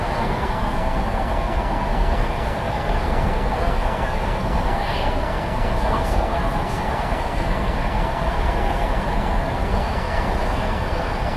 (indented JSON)
{
  "title": "Modřice, Modřice, Česko - Train ride through Modřice, Brno",
  "date": "2019-07-25 10:43:00",
  "description": "Train drumming and clacking, people chatting, passengers getting on.\nZoom H2n, 2CH, handheld.",
  "latitude": "49.13",
  "longitude": "16.61",
  "altitude": "206",
  "timezone": "Europe/Prague"
}